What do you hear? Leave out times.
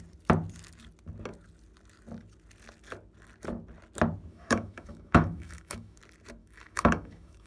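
Plastic compact cases clicking and tapping as they are handled.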